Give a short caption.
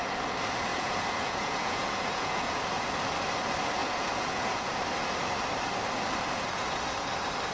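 Metal lathe running steadily while a turning tool cuts a cold rolled steel part held in a collet, a continuous machining noise as stringy chips come off.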